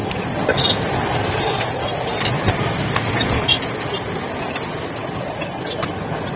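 Stovetop cooking: a spatula clicks and clinks a few times against a pot and an iron tawa as a paratha is cooked and turned. Under it runs a steady rushing noise.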